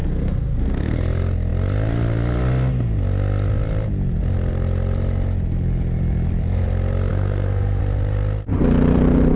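Off-road motorcycles (a Yamaha Ténéré 700 and a Honda CRF300L) riding past on a gravel track, engine pitch rising as one accelerates and then dropping about three seconds in, then running steadily. Near the end the sound cuts sharply to a louder on-board engine sound.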